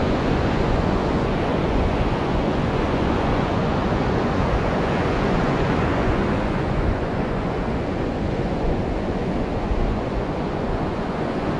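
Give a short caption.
Ocean surf breaking on the beach: a steady, even rush of waves.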